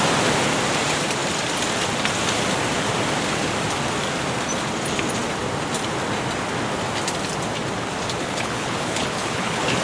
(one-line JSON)
{"title": "Digulleville, France - Wind in bamboos", "date": "2015-12-08 14:21:00", "description": "Wind in bamboos, Zoom H6", "latitude": "49.71", "longitude": "-1.86", "altitude": "21", "timezone": "Europe/Paris"}